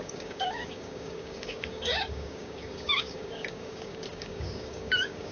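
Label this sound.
kitten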